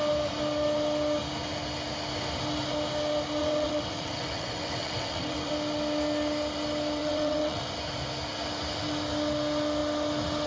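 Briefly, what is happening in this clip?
CNC router spindle carving a wooden panel: a steady motor whine over the hiss of the bit cutting wood, the whine fading in and out.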